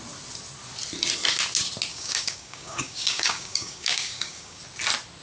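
Irregular small clicks and ticks with faint rustling: fly-tying tools and materials being handled at the vise.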